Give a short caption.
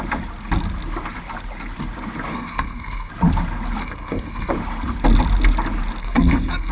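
Six-person outrigger canoe (OC6) under way: water swishing and splashing along the hull and wooden outrigger float.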